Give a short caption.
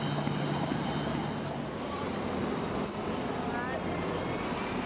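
Interior of a moving double-decker bus: steady engine and road noise.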